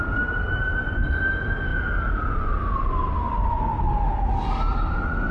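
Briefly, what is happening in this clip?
Emergency vehicle siren wailing.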